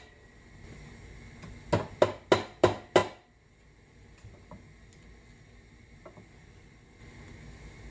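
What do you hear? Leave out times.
Hammer striking a copper ring terminal on a wire, laid on the anvil of a steel bench vise, each blow ringing briefly.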